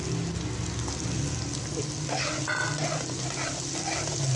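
Chopped onions sizzling in hot oil in a metal karahi, stirred with a metal slotted spoon. From about two seconds in, the spoon scrapes repeatedly across the pan, with one brief squeal. The onions are at the early frying stage, on their way to turning pink and golden.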